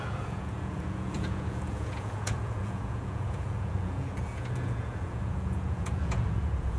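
Steady low vehicle engine rumble, with a few faint clicks of metal parts being handled.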